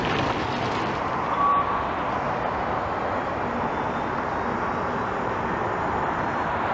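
Steady road traffic on a busy city street: an even wash of passing cars and tyres with no single vehicle standing out.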